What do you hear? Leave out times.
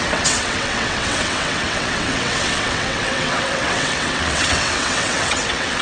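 Factory assembly-line noise: a steady mechanical din with scattered sharp clicks from automatic screwdriving robots and their fixtures.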